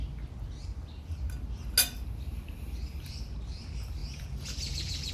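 Metal forks and spoons clinking and scraping faintly on plates as people eat, with one sharper clink about one and a half seconds in.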